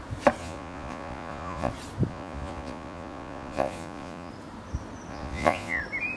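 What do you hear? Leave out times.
Chef's knife slicing through tomatoes and knocking on a wooden cutting board.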